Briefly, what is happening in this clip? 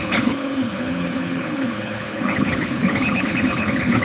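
Two Trees SK1 CoreXY 3D printer printing at high speed: its motors whine in short, quickly changing pitches as the print head darts about, over the steady hum of the print-head cooling fan. The sound is not very loud.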